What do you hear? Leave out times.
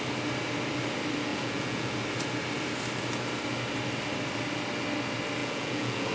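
Steady cabin noise of a car driving slowly along a curving road, heard from inside: an even hum of engine, tyres and ventilation with a few steady tones.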